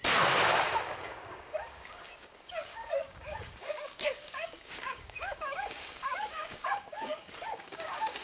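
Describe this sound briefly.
A pack of hunting hounds baying and yelping rapidly on a wild boar.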